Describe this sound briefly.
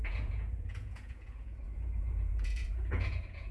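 ZUD passenger lift running with a low rumble.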